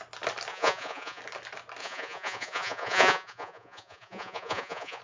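Small plastic action-figure parts and packaging handled and rummaged through, a run of quick clicks and rattles with one louder scrape or rustle about three seconds in.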